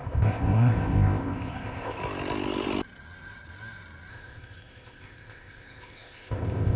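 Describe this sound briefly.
Gas chainsaw bucking a fallen white oak log, the engine revving up and dropping as the chain bites in repeated bursts.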